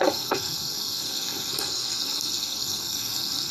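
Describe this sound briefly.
Steady high chirring of an evening insect chorus, crickets among them. Over it come a few sharp taps of chopsticks on a glass bowl.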